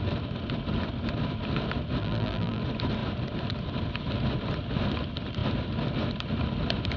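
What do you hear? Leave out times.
Motorcycle riding on a wet road.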